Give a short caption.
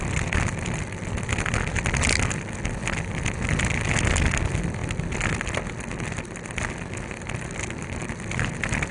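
Wind rushing over the microphone of a camera mounted on a racing bike's handlebars, with steady tyre and road noise and scattered crackles.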